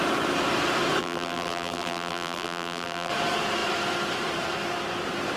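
Rice-milling machinery running: a loud, steady mechanical noise with a few steady hum tones through it.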